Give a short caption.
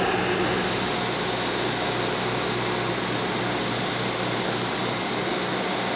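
TIG welding arc running a root pass on carbon steel pipe at about 190 amps.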